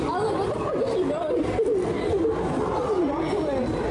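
Loud chatter of several young voices talking over each other, with raised, calling voices among them.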